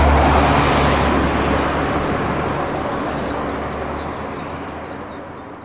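Outdoor ambience over a mountain valley: a steady low rumble and rushing noise with a few faint bird chirps, fading out to silence.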